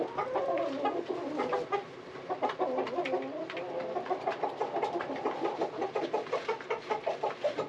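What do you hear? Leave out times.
Hens clucking and crooning.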